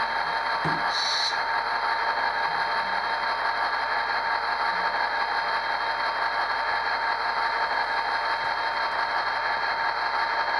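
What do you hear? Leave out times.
An HO-scale VIA Rail F40PH-2D model locomotive's onboard sound system playing a steady diesel engine sound through its small speaker as the model creeps along at speed step one.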